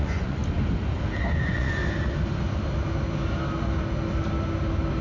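Interior running noise of a Z 20500 double-deck electric commuter train in motion: a steady low rumble of wheels on rail. A thin high tone sounds briefly about one and a half seconds in, and a lower steady tone runs through the second half.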